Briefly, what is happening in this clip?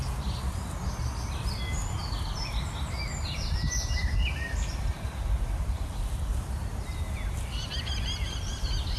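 Songbirds singing in short chirping phrases.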